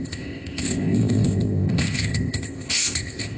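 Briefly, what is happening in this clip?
Small bell clipped on a catfishing rod jingling as the rod bends and shakes with a hooked catfish on the line.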